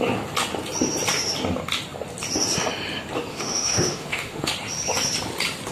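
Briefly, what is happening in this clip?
Close-up eating sounds: wet chewing and lip-smacking, with soft clicks from fingers mixing rice and curry on a banana leaf.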